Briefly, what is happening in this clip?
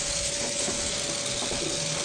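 Robodyssey Mouse robot's small drive motors and gears whirring as it drives itself through the maze, a steady thin whine with a few light clicks.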